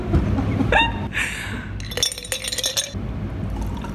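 Ice cubes clinking and rattling into a glass mason jar, the glass ringing briefly at the first hit. Near the end, sparkling water pours over the ice.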